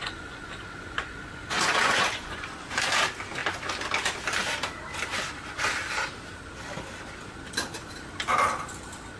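Kitchen handling noises: a plastic bag of dried buckwheat noodles crinkling and rustling in irregular bursts as the noodles are pulled out, the loudest about one and a half seconds in, over a faint steady tone.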